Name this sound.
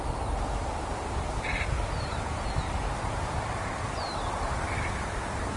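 bird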